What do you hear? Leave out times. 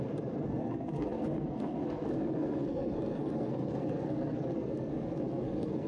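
Longboard wheels rolling steadily over asphalt: a continuous low rolling noise, broken by a few light clicks.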